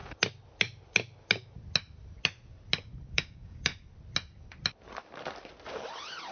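A hammer driving a stake into hard ground at the base of a tent wall: about eleven sharp, ringing strikes, roughly two a second, stopping about four and a half seconds in. A softer rustle follows near the end.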